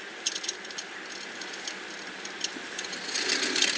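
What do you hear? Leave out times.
Irregular scraping strokes of a hand tool cutting a slot in a cast metal fly cutter body clamped in a vise, with sharp clicks and taps between the strokes.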